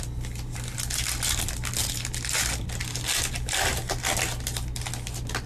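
Foil trading-card pack wrapper being torn open and crinkled in the hands: irregular crackling, loudest in two sharp bursts a little past the middle.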